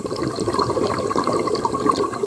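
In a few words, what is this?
scuba breathing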